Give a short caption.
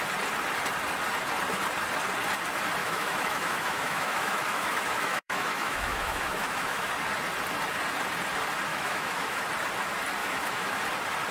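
Steady rain falling, an even hiss of drops.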